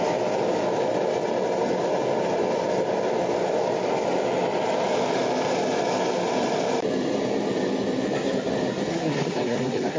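Propane burner running in a small homemade foundry furnace, a steady loud rushing flame noise, its tone shifting slightly about six and a half seconds in.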